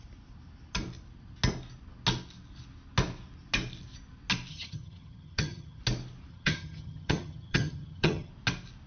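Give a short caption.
A broad-bladed chopping knife striking and hewing the edge of a wooden board held upright on a bench, splitting off chips.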